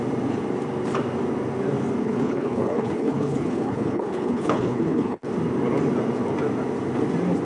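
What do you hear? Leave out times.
Daub Slim vacuum dough divider running: a steady hum from its vacuum pump and drive.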